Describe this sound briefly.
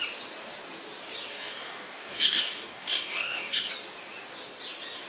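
Small green parakeets calling.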